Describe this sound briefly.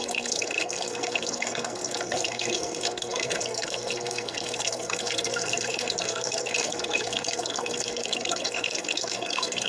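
Aquarium water trickling and dripping steadily, with a faint even hum underneath.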